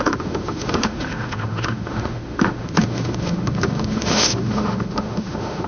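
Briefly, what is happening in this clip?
Scattered small clicks, taps and scrapes of a screwdriver working a circuit breaker's terminal screw and a wire being shifted inside an RV breaker panel.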